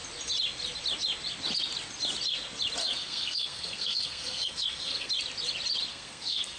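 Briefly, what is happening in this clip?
Swallows twittering.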